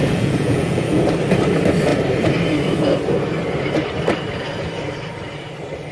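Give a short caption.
Steam train hauled by a BR Standard Class 4MT locomotive rolling close past, its coach wheels clattering over the rail joints.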